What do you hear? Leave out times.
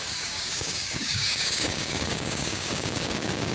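Wind buffeting the microphone.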